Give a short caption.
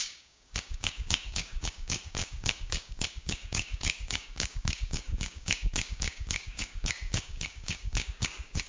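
Fast hand sounds right up against a condenser microphone.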